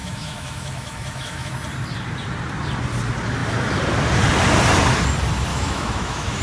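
A road vehicle passing by, swelling to its loudest about four and a half seconds in and then fading, over a steady low hum.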